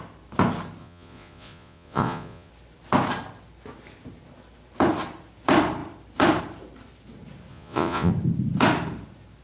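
Wide-bladed kitchen knife chopping on a wooden cutting board. Single sharp chops come roughly a second apart, then a quick run of chops near the end.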